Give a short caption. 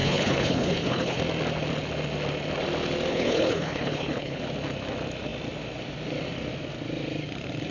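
Dirt bike engine on the move, revving up and easing off again and again.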